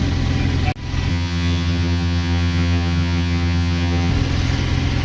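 Bus engine running steadily as the bus drives along a road, heard from inside the cabin. The sound cuts out for an instant about half a second in.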